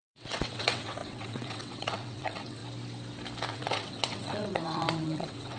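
Aquarium filter running: a steady low hum with irregular bubbling clicks. A brief low voice sound comes in about four and a half seconds in.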